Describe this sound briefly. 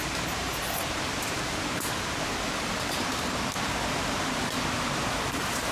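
Steady background hiss with a few light, scattered clicks.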